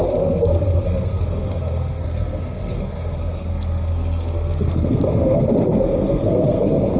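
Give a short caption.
Scuba diver's regulator breathing underwater.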